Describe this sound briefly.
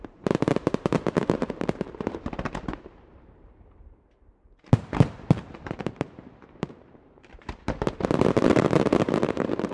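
Luigi di Matteo fireworks display: aerial shells and rising comets firing in rapid, overlapping bangs.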